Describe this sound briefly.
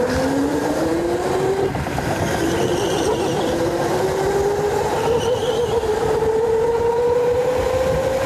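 Electric go-kart motor whining, rising in pitch as the kart speeds up and dropping back as it slows, again and again, over a steady rumble of wheels on the track.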